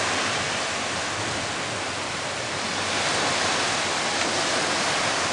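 Steady wash of small waves on a sandy beach, an even hiss that swells and eases gently.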